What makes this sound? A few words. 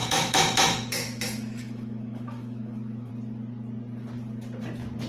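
hammer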